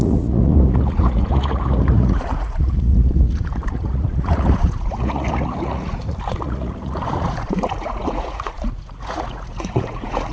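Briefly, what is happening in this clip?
Paddle strokes splashing in the water as a narrow canoe is paddled along, with water lapping at the hull and wind rumbling on the microphone.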